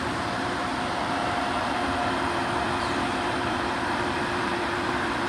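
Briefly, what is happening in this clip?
Deutsche Bahn Intercity coaches rolling slowly past as the train pulls into the station: a steady rumble of wheels on rail that grows a little louder.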